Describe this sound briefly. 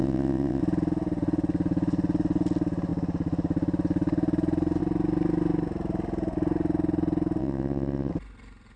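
Suzuki DR dual-sport motorcycle's single-cylinder engine running under way on a dirt trail, heard close up from the bike, its revs rising and falling.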